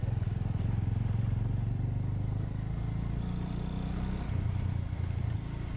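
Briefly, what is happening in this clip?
Bajaj Avenger 220 single-cylinder motorcycle engine running under way, its pitch shifting in steps as speed and gears change.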